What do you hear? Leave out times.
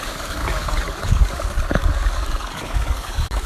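Creek water trickling and running over rocks.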